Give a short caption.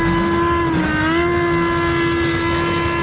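A BMW M5's V10 and the monster truck's engine at full throttle in a tug-of-war, one high, steady engine note dominating.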